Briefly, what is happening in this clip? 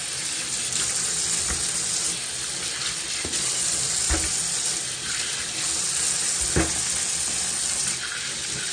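Kitchen faucet running into a stainless steel sink, the stream splashing over hands as raw oxtail pieces are rinsed and dropped into a bowl.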